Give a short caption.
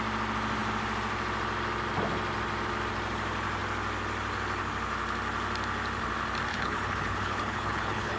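A steady engine hum, as of a motor idling, running unchanged throughout, with a few faint knocks over it.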